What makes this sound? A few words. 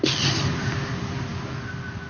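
breath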